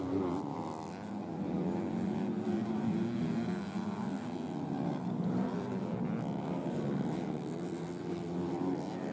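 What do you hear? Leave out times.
Modified underbone racing motorcycles on a dirt grasstrack, engines revving hard and backing off as the bikes corner and jump. More than one engine is heard at once, their pitch rising and falling over and over.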